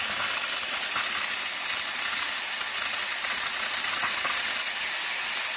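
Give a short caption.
Saeco Nina Plus espresso machine's steam wand hissing loudly. After a cut, the wand steams milk in a stainless steel pitcher, with a whine that falls in pitch and fades.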